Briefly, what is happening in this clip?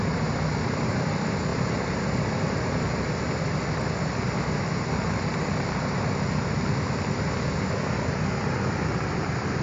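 Four radial piston engines of a B-17 Flying Fortress, Wright R-1820 Cyclones, running steadily together while the bomber stands on the ground, a loud unbroken drone of engines and propellers.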